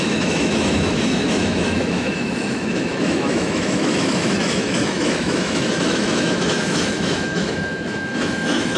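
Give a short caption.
Freight cars of a long mixed train rolling past, steel wheels rumbling steadily and clicking over the rail joints.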